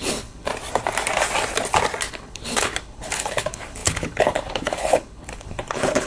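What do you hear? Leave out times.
Cardboard blind-box packaging being opened and handled: crinkling and rustling in irregular bursts, with a few sharp clicks.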